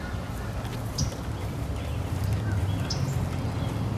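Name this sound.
bird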